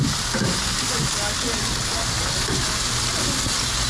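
Chicken leg quarters sizzling steadily over hot charcoal on an open grill. Two short knocks about a quarter and half a second in.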